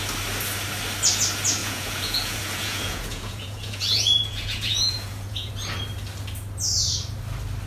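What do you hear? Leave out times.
Pet budgerigars chirping in short high calls, in scattered clusters, over the low steady hum of a Hotpoint Ariston Aqualtis washing machine taking in water for its rinse during the test programme.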